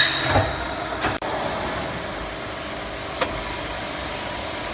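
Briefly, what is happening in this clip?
125-ton, 4-metre WE67K CNC hydraulic press brake cycling its ram: a steady hum from the hydraulic unit.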